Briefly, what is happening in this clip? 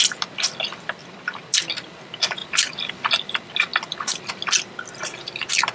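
Close-miked mouth chewing of a Taco Bell breakfast Crunchwrap (egg and hash brown in a tortilla), made up of many quick, irregular wet mouth clicks and smacks.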